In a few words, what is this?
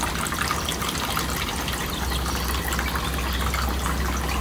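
ambient noise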